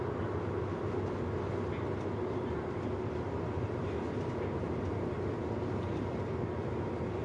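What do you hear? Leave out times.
Cabin noise of a transit bus driving at speed: a steady drone from the engine and drivetrain with rumble from the tyres on the road.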